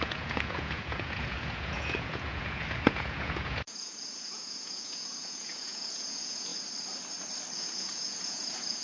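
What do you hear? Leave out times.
Steady rain pattering, with many scattered drips.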